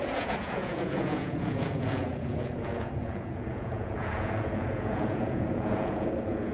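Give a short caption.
Military fast jet flying overhead.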